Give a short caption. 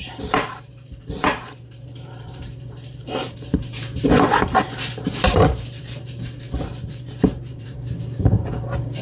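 Kitchen knife slicing raw potatoes, each cut ending in a sharp knock of the blade on the hard work surface.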